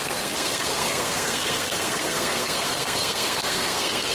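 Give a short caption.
Steady rush of flowing water, like a stream, with short faint chirps now and then.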